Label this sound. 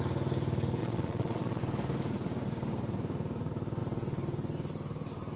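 outdoor ambience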